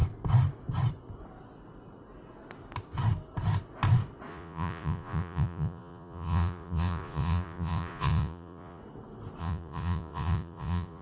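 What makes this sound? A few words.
grater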